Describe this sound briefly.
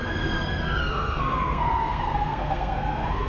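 An emergency vehicle's siren wailing.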